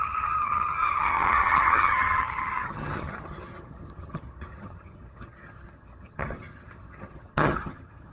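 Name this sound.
tire squeal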